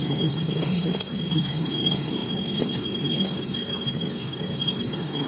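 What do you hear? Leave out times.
Insects calling in one steady, unbroken high-pitched tone over a low background rumble.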